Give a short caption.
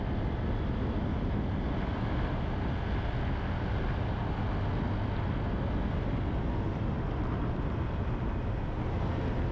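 Steady wind rumble on the microphone, with road noise, from riding along a road.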